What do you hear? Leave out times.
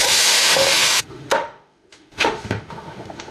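Quick cuts of food-preparation sounds.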